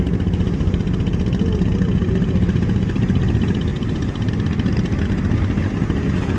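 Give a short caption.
A small engine running steadily at an even pace.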